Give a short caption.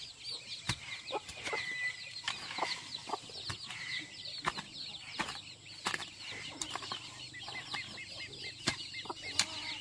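Hoe blade chopping into soil in repeated separate strikes.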